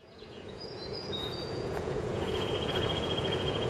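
Small wild birds calling in the background: a few short high whistles in the first second and a half, then a rapid high trill held for about a second and a half, over a faint steady outdoor hum that fades in at the very start.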